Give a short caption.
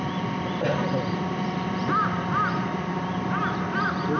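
A bird calling in short groups of three or four repeated arched calls.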